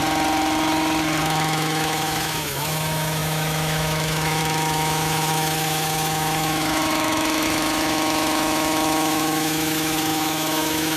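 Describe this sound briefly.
Stihl pole hedge trimmer running at full speed while its blades cut through holly, its pitch dipping briefly a few times.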